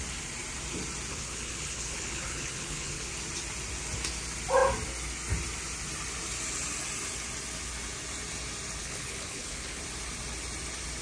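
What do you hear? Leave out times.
Pork belly sizzling on a round slotted Korean barbecue grill plate, a steady hiss.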